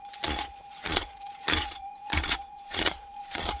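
Pick strikes into hard-packed gravel, about one and a half blows a second, over the steady hum of a gold prospecting metal detector's threshold tone.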